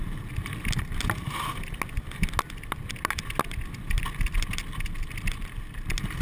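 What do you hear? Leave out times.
Mountain bike ridden fast over a rough dirt and gravel trail: tyres crunching, a steady rush of air and the bike rattling with many sharp knocks over bumps.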